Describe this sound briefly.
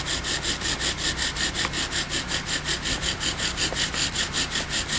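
Bow drill.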